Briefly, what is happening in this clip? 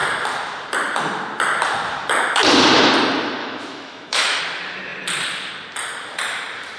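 Table tennis ball being hit back and forth, clicking off the paddles and bouncing on the table in several short rallies, with pauses between points. Each hit leaves a ringing echo from the hall.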